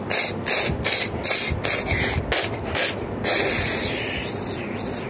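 A child making hissing "pshh" gunfire sounds with the mouth, about three short bursts a second, imitating a toy minigun firing. The bursts stop about three and a half seconds in, trailing off into a fading hiss.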